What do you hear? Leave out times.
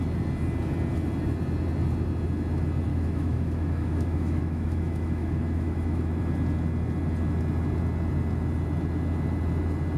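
Loud, steady cabin drone of a Boeing 737-700 in flight, heard from a window seat beside the wing: the CFM56-7B engines and airflow make a low hum, with faint steady whining tones above it.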